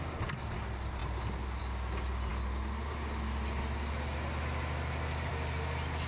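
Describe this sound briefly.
Caterpillar D7G bulldozer's six-cylinder diesel engine running hard under load as the dozer pushes earth and rock, with scattered knocks and clanks from the steel tracks and stones.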